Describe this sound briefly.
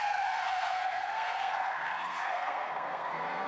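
A drift car sliding on asphalt: its tyres squeal in long, wavering tones over the engine revving up and down.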